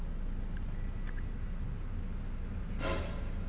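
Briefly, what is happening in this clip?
Steady low rumble of a car heard from inside the cabin.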